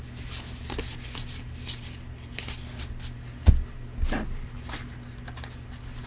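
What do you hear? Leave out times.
A stack of Allen and Ginter baseball cards being flipped and slid through by hand, with soft clicks and rustles of card on card.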